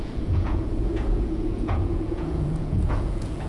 Technical University, Pater noster
paternostyer in the ground floor of the Faculty of Electro/engineering.